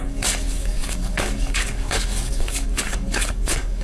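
A tarot deck being shuffled by hand: a run of quick, irregular card snaps, about three a second.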